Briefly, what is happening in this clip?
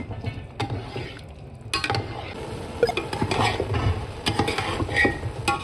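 A slotted metal spoon stirs and turns rice in an aluminium pot, with repeated scrapes and clinks against the pot.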